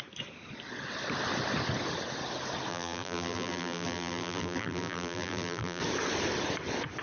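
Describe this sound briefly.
Footsteps through grass and brush, with clothing rubbing and knocking against a body-worn camera's microphone, many short knocks over a rushing noise that swells and drops in long stretches.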